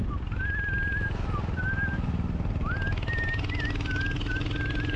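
Vehicle engine and road rumble while driving, with a tune whistled over it in short gliding phrases and one longer held note near the end.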